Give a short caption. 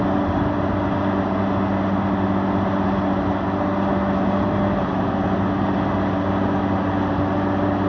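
Case 1650M LGP crawler bulldozer working, its diesel engine running steadily under load at a constant note while it pushes heavy wet soil.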